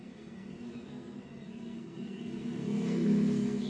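A motor vehicle's engine running with a steady low hum, growing louder to its peak about three seconds in and then easing off slightly.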